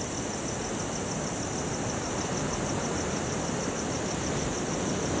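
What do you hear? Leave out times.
Crickets chirping in a fast, steady pulsing trill over the continuous wash of ocean waves.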